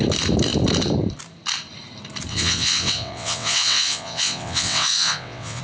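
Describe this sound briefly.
Rapid clicking and clacking of a magnetic Drift 3M plus speed cube being turned fast during a timed solve.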